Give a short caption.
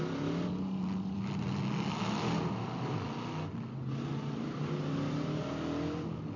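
Several demolition-derby pickup trucks' engines running and revving, their pitch rising and falling repeatedly as the drivers throttle up and back off.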